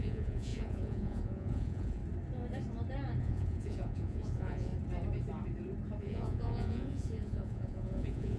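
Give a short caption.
Steady low rumble of the Stoos funicular car running along its rail track, with people's voices in the background.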